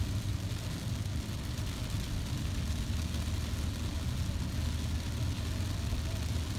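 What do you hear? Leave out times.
Heavy rain pelting a car's windshield and roof, heard from inside the moving car over the low rumble of its engine and tyres, steady throughout.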